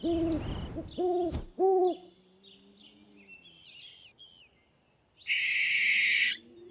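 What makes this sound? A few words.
owl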